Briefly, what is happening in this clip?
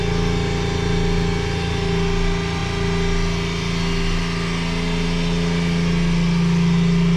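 A watermaker's new electric high-pressure pump running with a steady hum.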